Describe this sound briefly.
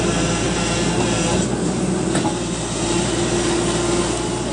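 Tata Hitachi crawler excavator's diesel engine running steadily under load while the machine digs.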